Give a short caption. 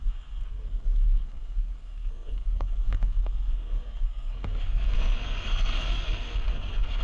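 Wind buffeting a helmet-mounted action camera's microphone over the rumble of knobby mountain-bike tyres on a gravel and dirt downhill trail.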